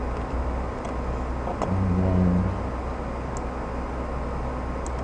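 Steady low hum of office room noise, with a short low pitched hum about one and a half seconds in and a few faint computer keyboard clicks later on.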